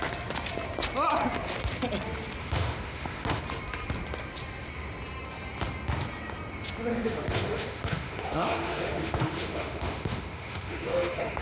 Soundscapes > Urban
Cancha baloncesto Valparaiso
Soundscape of people playing basketball in a street court.
Chile, field, game, Valparaiso